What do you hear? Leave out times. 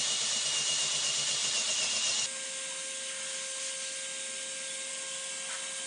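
Electric drill boring through a panel. Its motor whine drops in pitch as the bit bites.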